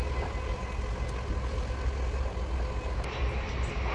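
Steady rumble of a moving passenger train heard from inside the carriage, with a faint steady hum over it; a brighter hiss joins about three seconds in.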